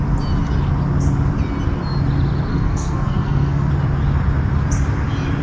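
Steady low hum of a bass boat's bow-mounted electric trolling motor, over a fluttering low rumble, with short high bird chirps coming about once a second.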